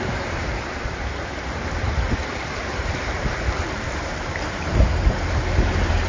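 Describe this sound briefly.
Floodwater of the swollen River Wye rushing past the stone piers of a bridge: a steady rush of fast-moving water.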